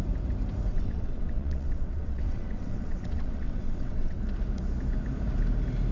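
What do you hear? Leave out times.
Car driving on a road, heard from inside the cabin: a steady low rumble of engine and road noise.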